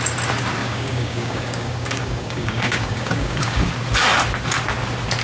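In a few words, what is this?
jacket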